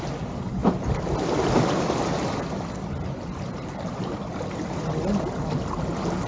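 Water washing along the hulls of a sailing catamaran under way in light wind, with wind rumbling on the microphone and a single sharp knock about half a second in.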